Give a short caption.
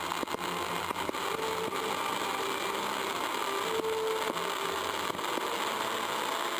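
Fireworks display: a dense, steady crackle of many small pops from crackling-star shells, with no single big bang standing out.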